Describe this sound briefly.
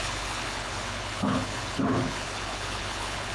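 Chicken pieces frying in hot ghee in a karahi, a steady sizzle throughout.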